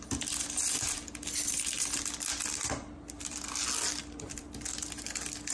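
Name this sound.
booster pack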